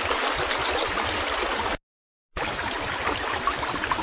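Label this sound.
stream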